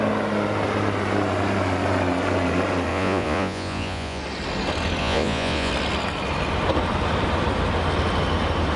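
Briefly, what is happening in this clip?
Semi truck's diesel engine running loud and steady with a high whine above it.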